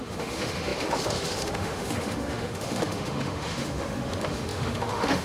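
Small fishing boat on the river during the hauling of a gill net: a steady bed of wind and water noise with a faint steady hum, broken by a few short knocks and clatters, the loudest about five seconds in.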